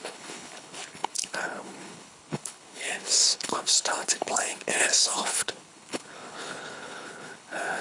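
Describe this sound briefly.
A man whispering in short phrases with brief pauses between them.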